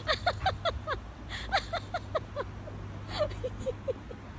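A dog giving rapid runs of short, high, falling yips and whines, begging excitedly for a treat held above it. A steady low engine hum runs underneath.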